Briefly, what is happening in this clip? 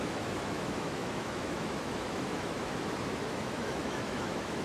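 White-water rapids rushing through a rocky river gorge: a steady, loud wash of water noise with no breaks.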